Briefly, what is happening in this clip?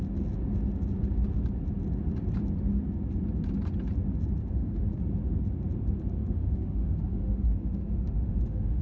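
Cabin noise of an Airbus A320neo on takeoff and initial climb.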